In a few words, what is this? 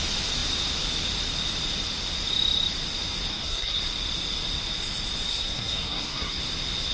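crickets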